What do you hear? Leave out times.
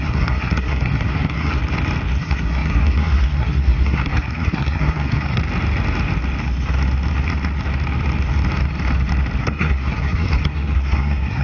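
Mini Cup race car's 600cc motorcycle engine running hard at racing speed, heard on board. The sound is loud and steady, with a strong low rumble beneath the engine note.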